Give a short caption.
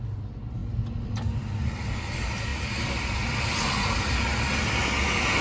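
Low rumble of a car driving, heard from inside the cabin.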